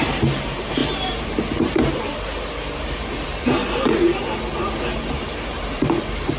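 Soft knocks and taps from a gloved hand handling a pair of leather Nike Dunk Low sneakers on their cardboard shoebox, one every couple of seconds, with a low rumble near the end as the shoes are picked up.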